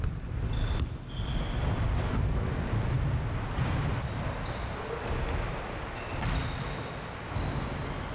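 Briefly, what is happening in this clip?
Basketball being dribbled and bounced on a hardwood gym floor during a pickup game, with players' sneakers squeaking in many short high chirps as they cut and stop. The thuds and squeaks echo in the large hall.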